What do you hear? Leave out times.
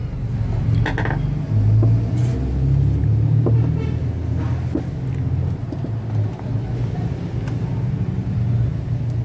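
A steady low rumble throughout, with a few light clicks and taps as the steering rack housing and its rubber bellows boot are handled and the boot is tied on.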